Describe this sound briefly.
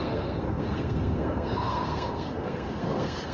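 A man and a boy breathing hard.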